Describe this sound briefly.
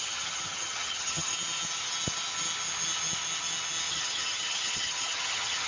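Handheld angle grinder running continuously, its disc grinding the chrome plating off a grille trim strip so that body filler will stick. The steady motor whine and grinding noise ease briefly a few times.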